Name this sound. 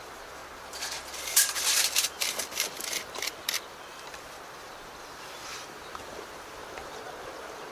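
tape measure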